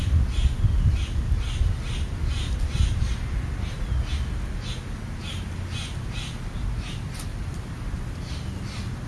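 Crows calling with a run of repeated caws.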